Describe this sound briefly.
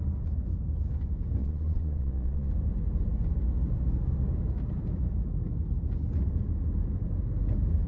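Car driving on an open road, heard from inside the cabin.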